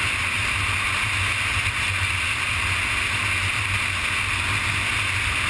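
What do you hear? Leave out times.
Steady wind rush over the camera at freeway speed, with the Kawasaki ZX-6R's inline-four engine running evenly underneath at a constant cruise.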